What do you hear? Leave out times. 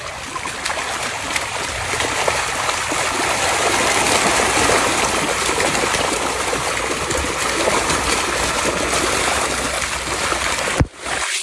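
Pond water splashing and churning as wallago catfish thrash inside a seine net being hauled in at the bank.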